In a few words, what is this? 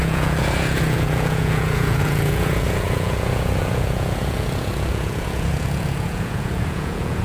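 vehicle engine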